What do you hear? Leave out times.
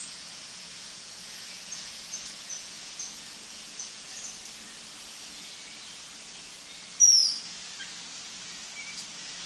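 Birds chirping and calling, many short scattered notes over a steady hiss.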